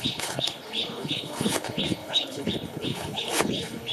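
A chef's knife slicing through firm wood apple flesh, knocking sharply on the wooden cutting board a few times as slices come free. A quick, evenly repeating high chirp, about three a second, runs throughout.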